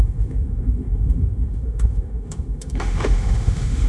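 Steady low rumble inside the cabin of a Seat Mii being driven, engine and road noise together, with a couple of faint clicks midway.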